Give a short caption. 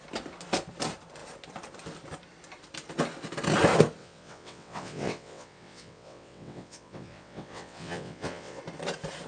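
A cardboard shipping box being opened: scissors scrape along the taped seam and the cardboard flaps are pulled open, with scratchy rubbing and scattered sharp clicks.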